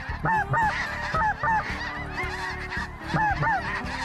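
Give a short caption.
A flock of snow geese calling: many high honks overlapping without a break, each rising and falling in pitch.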